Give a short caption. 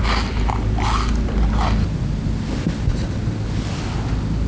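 Someone biting and chewing dragon's beard candy.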